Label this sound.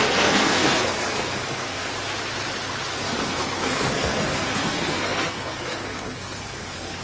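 sea waves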